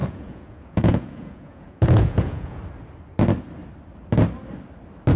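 Aerial firework shells bursting: six loud booms about a second apart, each followed by a fading rumble.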